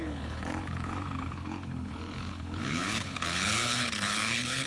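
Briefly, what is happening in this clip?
Small off-road engines of a dirt bike and a quad running across the field.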